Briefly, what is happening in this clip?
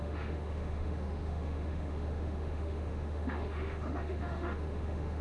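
Radio talk playing in a heavy truck's cab over the truck engine's steady low drone.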